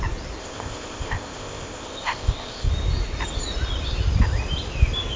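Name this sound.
birds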